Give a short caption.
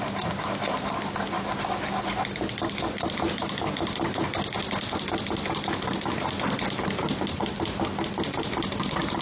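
A spatula stirring a wet mix of yellow dental stone and plaster in a flexible rubber mixing bowl. The strokes are quick and repeated, scraping and slapping through the slurry.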